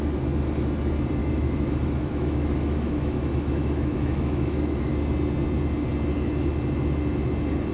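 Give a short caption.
Cabin noise of an Airbus A321 airliner climbing out after takeoff: a steady, unchanging low rumble of jet engines and airflow with a constant hum and faint steady whine over it.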